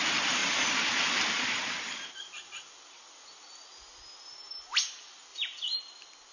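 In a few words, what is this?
stream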